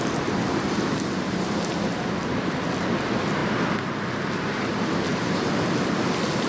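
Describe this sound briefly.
Steady rush of wind and rain at a riverside.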